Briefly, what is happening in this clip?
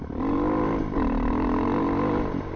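KTM motorcycle engine revving.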